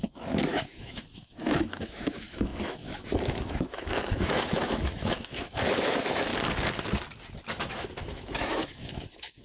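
A cardboard shipping box being opened by hand: a box cutter slitting the packing tape, the cardboard flaps pulled open, then plastic air-pillow packing rustling and crinkling as it is handled, with many sharp crackles and a long, loud crinkling stretch from about three and a half seconds in.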